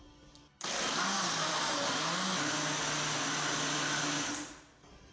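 Countertop electric blender switched on, starting abruptly about a second in and running steadily for almost four seconds as it purées kale, avocado, apple and water into a thick green juice, then stopping. Its motor hum wavers in pitch at first, then holds steady.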